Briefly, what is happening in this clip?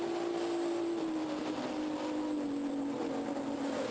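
A 14-foot Outback Rockbuster jet boat's engine running at speed, heard from on board; the pitch holds steady, wavers and sags a little.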